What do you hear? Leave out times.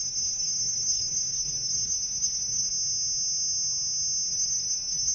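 Pipe organ holding a dense cluster of very high, piercing, steady tones over a low rumble.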